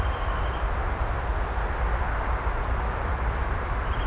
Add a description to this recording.
Berlin Karow, suburb, nature reserve Karower Teiche, forest ambience dominated by nearby Autobahn A10 drone, (Sony PCM D50, DPA4060)